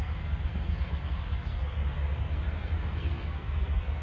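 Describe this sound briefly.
Steady low outdoor rumble, like wind on the microphone or distant traffic, with faint scattered bird chirps.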